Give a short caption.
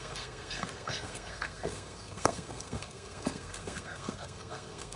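Cane da Presa Meridionale puppies tussling over a toy: dog breathing and snuffling noises with scattered light scuffs and knocks.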